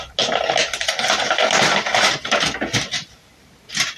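Crinkling and rustling of Mylar food-storage bags and oxygen-absorber packets being handled, a dense run of crackles for about three seconds, then one short rustle near the end.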